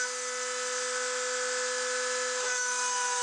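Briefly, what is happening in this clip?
A rotary-tool spindle on a 3D-printed CNC mill runs with a steady whine while its 2 mm two-flute end mill cuts 1 mm deep into chipboard, with a hiss from the cutting.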